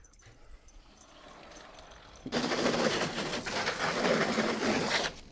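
Water rushing from a garden hose: a loud, even hiss that starts a little before halfway through, lasts about three seconds and stops sharply.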